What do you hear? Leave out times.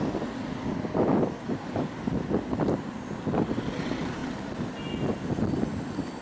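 Road traffic noise heard from the back of a moving moped.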